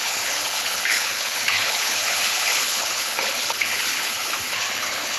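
Onion and capsicum in chilli sauce sizzling in a nonstick wok as a wooden spatula stirs and scrapes through them, with a little water just added to the pan. A steady sizzling hiss with a few sharper scrapes of the spatula.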